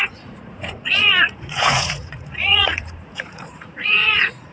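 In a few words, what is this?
cat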